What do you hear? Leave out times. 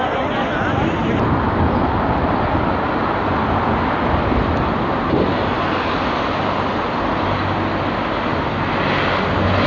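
Road traffic passing along a city avenue, with onlookers chattering through the first part.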